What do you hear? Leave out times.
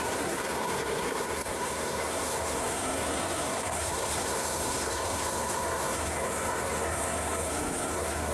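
Road roller's diesel engine running steadily at idle, a constant low hum.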